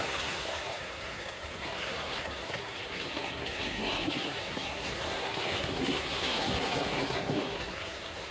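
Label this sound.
waves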